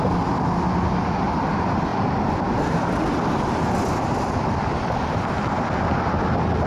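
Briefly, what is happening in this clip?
Road traffic at a signalled intersection.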